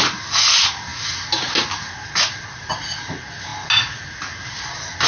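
Covered pot of broth heating on the stove, not yet boiling: quiet, with a few faint clicks and brief hisses, the sharpest click about four seconds in.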